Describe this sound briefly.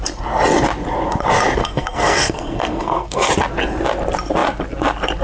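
Close-miked eating: chewing and slurping from a soup bowl, full of small sharp clicks.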